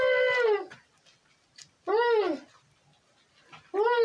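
Muffled, whining cries from a man gagged with tape over his mouth: three calls, each under a second long and rising then falling in pitch, with short silences between.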